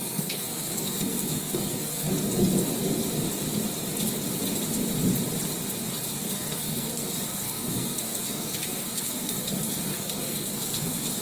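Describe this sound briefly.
Thunderstorm: rain falling steadily, with scattered sharp raindrop ticks and low rolls of thunder that swell and fade several times.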